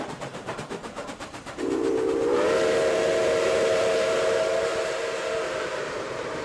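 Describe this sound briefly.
Nickel Plate Road 765, a 2-8-4 Berkshire steam locomotive, sounding its steam whistle.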